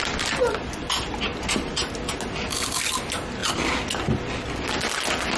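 Crunching of Cheetos corn-snack sticks being bitten and chewed: a run of crisp crackles, thickest about two and a half seconds in and again near the end.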